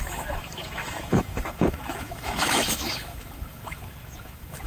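Two sharp knocks about half a second apart, then a brief splash of water lasting about half a second, as a fishing rod is lifted at the water's edge.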